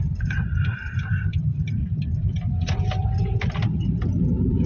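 Car cabin noise while driving: a steady low rumble of engine and road, with scattered light ticks and clicks.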